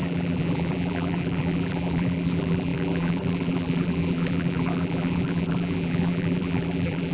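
Steady airliner cabin noise heard from a window seat: a low engine and airflow rumble with a faint steady hum.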